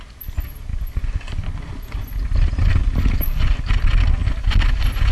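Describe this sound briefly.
Mountain bike clattering and rattling down a rough dirt trail, with sharp knocks as the wheels hit bumps over a steady low rumble of wind and ground noise on the camera's microphone.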